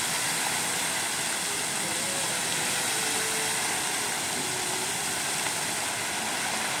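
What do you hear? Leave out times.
Fountain water jets spraying and splashing back onto a lake, a steady rushing hiss that dips and swells several times as the jets change pattern.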